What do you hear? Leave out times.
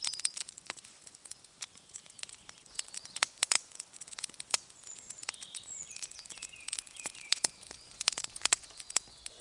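Wood fire crackling, with frequent sharp pops throughout, while small birds chirp and sing.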